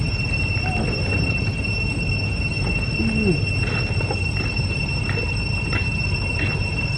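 Steady high-pitched insect drone holding two even tones, over a low outdoor rumble, with a few faint short calls and ticks in the second half.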